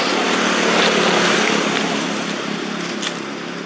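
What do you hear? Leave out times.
A motor vehicle passing.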